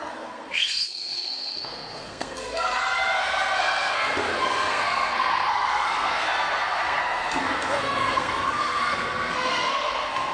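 A high, shrill whistle blast about half a second in, held for under two seconds: the signal to start play. Then a gym full of children shouting and cheering, with thuds of running feet on the wooden floor.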